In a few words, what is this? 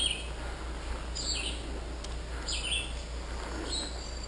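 bird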